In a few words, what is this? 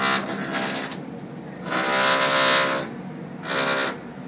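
construction noise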